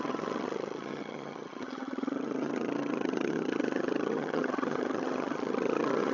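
Suzuki DRZ400E single-cylinder four-stroke dirt bike engine running under throttle on a trail, getting louder about one and a half seconds in.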